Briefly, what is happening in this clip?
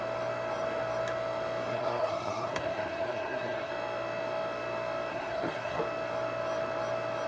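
Steady electric motor hum with a constant whine from the power press used to straighten a bent iron wagon brace.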